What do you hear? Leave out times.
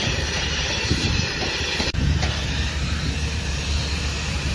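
Handheld angle grinder with a cut-off disc cutting through steel checker plate: a steady, high-pitched grinding noise.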